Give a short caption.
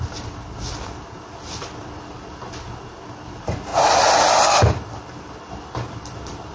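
Clatter of handling an electric dough press.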